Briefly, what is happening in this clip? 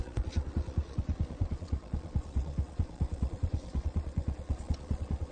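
Motorcycle engine running steadily with a rapid, even pulsing.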